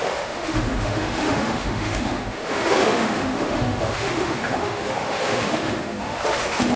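Water sloshing and splashing around a person's legs as he wades through deep standing water in a concrete tunnel. The sound cuts off abruptly near the end.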